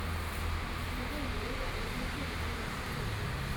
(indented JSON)
{
  "title": "JinBei Park, Taipei City - in the Park",
  "date": "2014-02-15 13:52:00",
  "description": "Sitting in the park, Cloudy day, Pigeons Sound, Traffic Sound, Binaural recordings, Zoom H4n+ Soundman OKM II",
  "latitude": "25.06",
  "longitude": "121.54",
  "timezone": "Asia/Taipei"
}